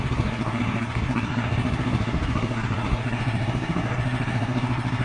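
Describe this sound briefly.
Gas engine of a Woodland Mills HM130MAX bandsaw sawmill running steadily while the blade cuts a frozen balsam fir log.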